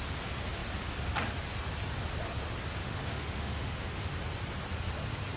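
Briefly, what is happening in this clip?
Outdoor ambience.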